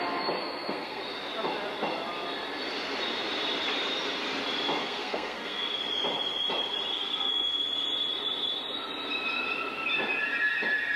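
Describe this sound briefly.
Passenger train running past close by, with a steady roar, knocks of the wheels over the rail joints and high squealing from the wheels.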